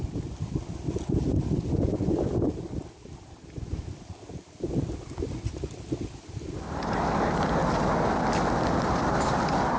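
Wind buffeting the microphone in irregular low gusts. About seven seconds in this gives way to a steadier hiss.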